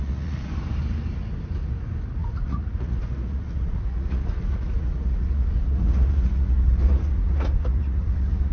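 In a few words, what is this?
vehicle horn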